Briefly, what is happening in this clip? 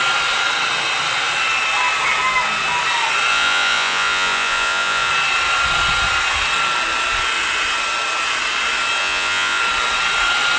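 Electric rotary polisher with a wool buffing pad running steadily with a whine, buffing rubbing compound into a truck's refinished paint.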